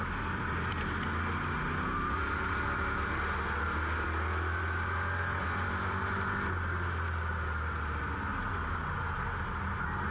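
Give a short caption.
A 602 Sportsman dirt modified's small-block V8 crate engine racing at full load, heard from inside the cockpit. Its pitch rises and falls again and again as the driver accelerates down the straights and lifts into the turns.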